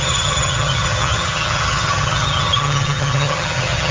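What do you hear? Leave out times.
Tanks driving around the arena: a steady low engine rumble with a thin, steady whine above it.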